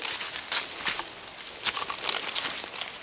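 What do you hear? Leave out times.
Footsteps through dense undergrowth.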